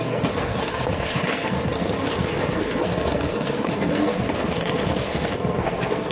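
Soup bubbling and crackling in a pot on the heat, with a sharp click about a second in and another about two seconds later.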